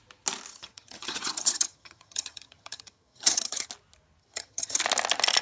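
Glass marbles rolling on a plastic marble-run track, clicking and clattering against the track and each other in several rapid bursts, busiest near the end.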